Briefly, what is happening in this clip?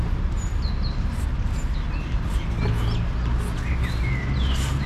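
Songbirds chirping and calling, short scattered notes throughout, over a steady low rumble.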